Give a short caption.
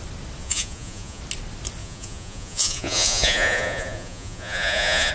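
Plastic puzzle cube being turned by hand, its layers giving scattered faint clicks.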